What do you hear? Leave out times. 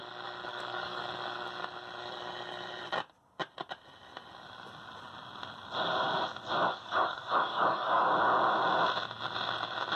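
Static, hiss and crackle from a 1950 Zenith Trans-Oceanic G500 tube shortwave receiver as it is tuned between stations, with no programme coming through.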